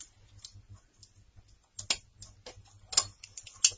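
Scattered small metal clicks from a domestic knitting machine's needles and hand transfer tools as stitches are lifted and swapped to cross a two-by-two cable.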